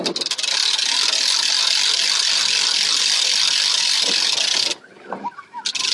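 Hand-cranked boat trailer winch ratcheting rapidly as its strap is wound in, pulling the boat up onto the trailer. A long run of clicking stops about five seconds in, and the cranking starts again just before the end.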